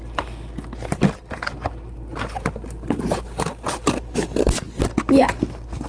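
Scissors snipping through the flap of a cardboard toy box, with crinkling of plastic packaging: an irregular run of sharp snips and crackles, the loudest about half a second in and two more close together near the end.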